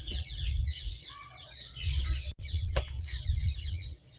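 Birds chirping: many quick, falling chirps overlapping one another over a low steady rumble, with a sharp click about three seconds in and another near the end.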